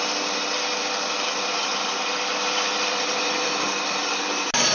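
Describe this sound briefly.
Band saw running steadily as its blade cuts a curve through a thick glued-up softwood panel.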